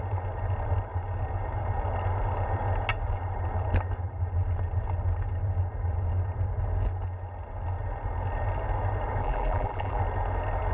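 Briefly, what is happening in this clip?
Wind rumbling over the microphone of a handlebar-mounted camera on a moving bicycle, mixed with tyre-on-road noise. A few light clicks or rattles from the bike come through now and then.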